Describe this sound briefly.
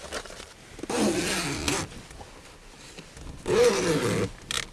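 A zipper being pulled in several quick rasping strokes, with cloth rustling, after a few light clicks.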